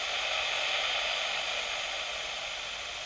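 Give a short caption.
Boeing 777's turbofan engines running: a steady jet hiss with a high whine.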